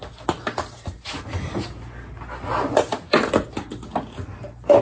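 Scattered light taps and knocks of a small ball bouncing on a wooden floor, the sharpest about three seconds in, again just after, and near the end.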